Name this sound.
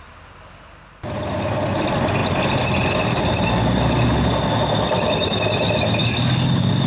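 tracked vehicle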